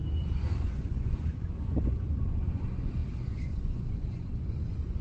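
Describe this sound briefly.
Steady deep road-and-engine rumble of a car driving, heard from inside the cabin.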